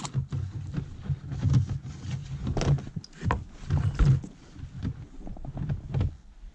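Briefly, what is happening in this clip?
Irregular knocks, bumps and rustling from a landing net being handled over the side of an inflatable boat, its frame and handle knocking against the boat's tube and gear.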